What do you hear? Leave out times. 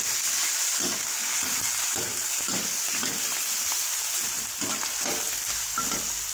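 Meat and sliced onion sizzling in hot oil in a stainless steel wok, turned with a metal spatula that scrapes and clinks against the pan many times at irregular intervals.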